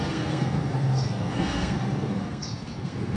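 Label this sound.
vehicle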